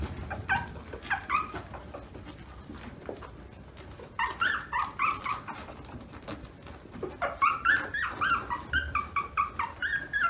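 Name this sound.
puppy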